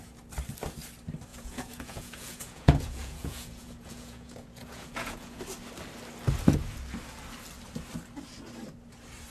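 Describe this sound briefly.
A large cardboard shipping case being opened by hand and unpacked: cardboard scraping, rustling and tearing, with scattered knocks and a few heavier thumps as the boxes inside are shifted and pulled out, over a steady low hum.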